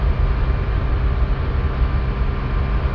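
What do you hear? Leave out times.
Honda Click i scooter's single-cylinder engine running at a steady cruising speed, its pitch holding nearly level, with wind rumbling on the phone's microphone.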